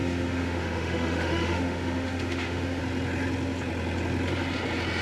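JCB backhoe loader's diesel engine running steadily with a low drone while the backhoe arm digs mud.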